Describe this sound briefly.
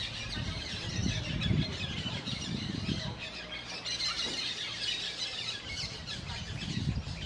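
A flock of small green parakeets calling, with many short, high-pitched calls overlapping without a break, over a low rumble.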